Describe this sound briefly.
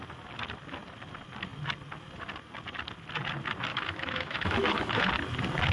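Wind rushing over the camera's microphone on a moving motorcycle, with tyre and road noise beneath.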